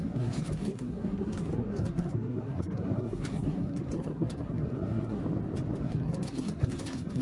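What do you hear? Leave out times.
Car engine and road noise heard from inside the cabin while driving at speed, the engine note shifting in pitch as the driver changes speed.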